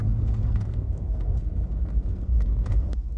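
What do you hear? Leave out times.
Low, steady road rumble of a vehicle being driven, heard from inside the cabin, with faint scattered ticks.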